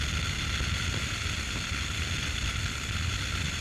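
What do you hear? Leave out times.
Wind and road noise from a Chevrolet D-Max pickup driving at a steady speed, picked up by a camera mounted on the outside of the body. It is a constant low rumble with a steady hiss above it.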